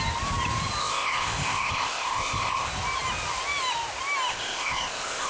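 A gull calling a long run of short, arched notes, about two or three a second, over the steady rush of a waterfall.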